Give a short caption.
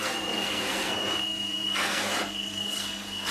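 Pet force dryer (high-velocity blower) starting up.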